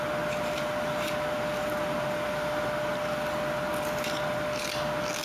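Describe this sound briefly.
Whittling knife taking small cuts in a wooden carving: scattered light clicks and scrapes as the blade shaves chips, in short runs with pauses, over a steady background hum with one constant tone.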